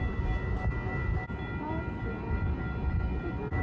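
A Calgary C-Train light-rail train approaching the platform: a steady low rumble with a thin, steady high whine over it.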